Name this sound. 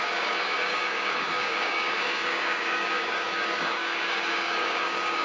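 metal lathe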